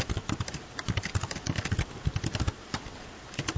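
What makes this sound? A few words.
keyboard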